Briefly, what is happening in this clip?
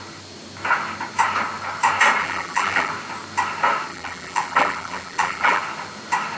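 Bachmann Class 08 model's DCC sound decoder playing the shunter's English Electric diesel idling through the model's small speaker.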